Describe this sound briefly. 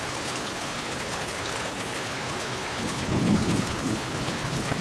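Steady rain with thunder rumbling in the distance.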